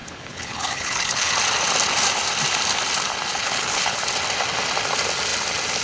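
Hot oil sizzling and crackling in a steel kadai as a puri deep-fries; the sizzle swells about a second in as the puri goes into the oil, then holds steady.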